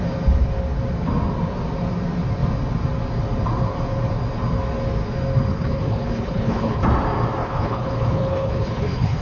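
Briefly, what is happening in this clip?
A steady low mechanical drone with a constant hum tone in an enclosed racquetball court, with a few faint knocks.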